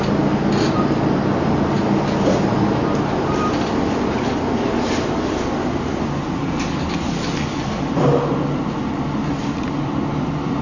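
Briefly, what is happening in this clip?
Passenger lift cab in motion.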